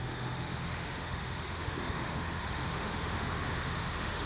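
Single-engine Piper light aircraft's piston engine and propeller running at idle as it taxis: a steady drone.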